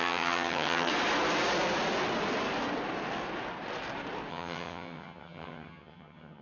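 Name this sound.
jet engine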